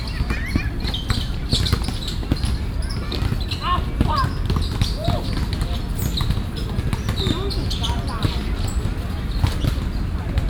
大安森林公園, 大安區 Taipei City - Next to the basketball court
Next to the basketball court, in the park